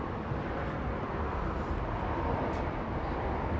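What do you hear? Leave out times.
Steady outdoor road-traffic noise.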